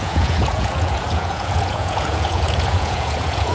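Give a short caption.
Muddy rainwater rushing and churning along a flooded street after heavy rainfall, a steady watery rush.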